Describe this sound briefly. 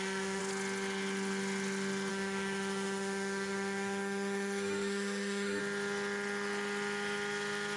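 Helitrike microlight helicopter's engine running with its contra-rotating rotors turning.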